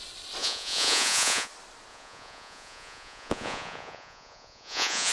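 Firework rockets launching: a hissing whoosh about half a second in, one sharp bang of a shell bursting about three seconds in, then another whoosh near the end that cuts off suddenly.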